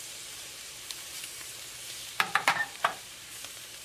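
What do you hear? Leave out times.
Steady sizzling of chicken drumsticks and freshly brushed glaze on the hot grate of a Pit Barrel Cooker.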